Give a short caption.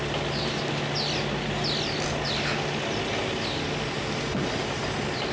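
Scania R440 timber truck idling with a steady low hum while its V-Kran crane grapple loads logs.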